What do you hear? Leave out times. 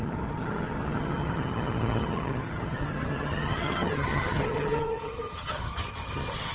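Scorpion automated side-loader garbage truck working at the curb: its diesel engine running and revving, a hydraulic whine rising and falling in pitch as the arm works, with clanks and hisses of air.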